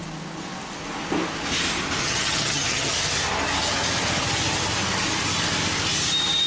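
Semolina being stirred with a wooden spatula into boiling water in a kadai: steady bubbling and hissing with the spatula working against the pan. It gets louder about two seconds in.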